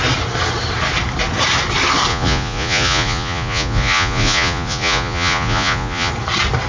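Soft, irregular swishing and rubbing of Easy Bake chocolate brownie dough being pressed hard and worked, about two or three faint strokes a second.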